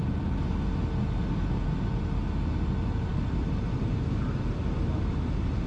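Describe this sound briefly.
Steady cabin noise inside a Boeing 757-300 over the wing on approach: a low engine rumble and rushing airflow, with a few faint steady hum tones over it.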